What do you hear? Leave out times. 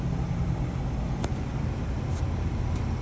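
A 5 HP, 1800 RPM three-phase 460 V electric blower motor running without a belt, spinning its bare pulley on a rotation check: a steady low hum with a few faint ticks.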